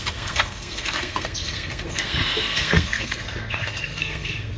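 Water splashing and dripping in a metal basin as a wet, soapy dog is scrubbed by hand, with scattered small splashes and one louder thump about three seconds in.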